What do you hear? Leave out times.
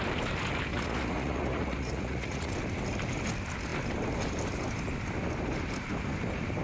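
Wind rushing over the camera microphone while riding a bicycle along a dirt road.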